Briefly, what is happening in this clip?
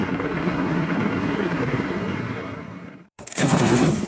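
Helicopter door-mounted machine gun firing five short bursts in quick succession, each burst a dense rapid stream of shots.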